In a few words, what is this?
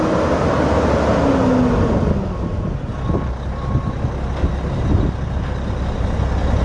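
dump truck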